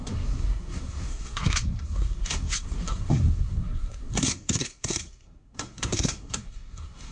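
Airsoft pistol firing a rapid, irregular string of sharp shots, several of them in quick pairs, with a short pause a little past the middle.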